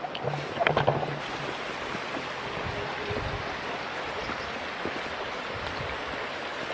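Shallow stream rushing and splashing steadily over stones and gravel, with a brief louder sound about a second in.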